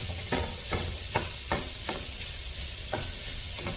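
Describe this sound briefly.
Breakfast sausage sizzling as it browns in a skillet, with irregular clicks and scrapes as a meat chopper breaks it up against the pan.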